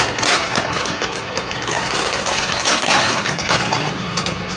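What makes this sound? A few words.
plastic bag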